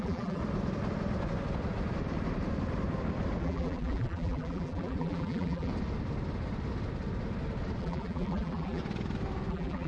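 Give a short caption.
Racing kart engine running steadily, its pitch and loudness staying nearly even.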